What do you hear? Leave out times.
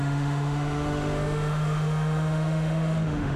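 BMW E36 race car engine at racing throttle, heard from inside the cockpit.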